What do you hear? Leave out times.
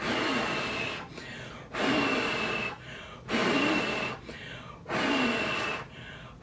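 A person blowing hard, again and again, on a water-bottle whirligig to set it spinning.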